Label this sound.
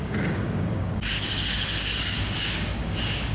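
bird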